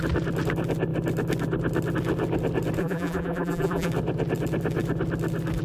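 Sound-design texture: a rapid, even rattle of pulses over a steady low drone, smoothing into a plain hum near the end.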